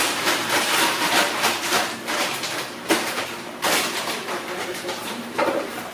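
Plastic bags rustling and crinkling as they are handled, in uneven bursts, with a sharp tap about halfway through and another near the end.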